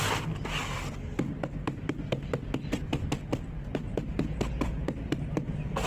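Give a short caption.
Bare hands crumbling and working damp cement-sand mix in a tub, with gritty scraping.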